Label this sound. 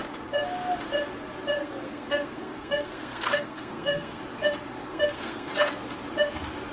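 patient monitor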